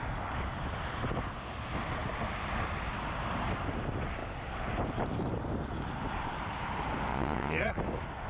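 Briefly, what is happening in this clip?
Steady wind noise buffeting the microphone, a continuous low rumble.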